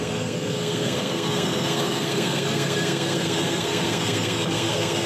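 A motor vehicle engine running at a steady speed, its sound growing gradually louder.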